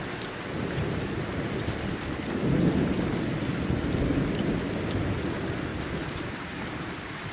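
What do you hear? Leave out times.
Steady rain.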